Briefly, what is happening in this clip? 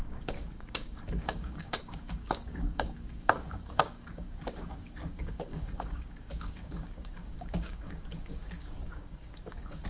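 A hand blade cutting into the bark of a tree trunk.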